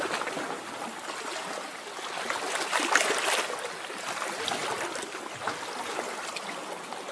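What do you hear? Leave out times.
Calm sea waves washing onto a shore.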